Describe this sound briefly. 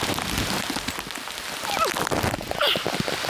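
Heavy rain pouring down as a dense, steady hiss.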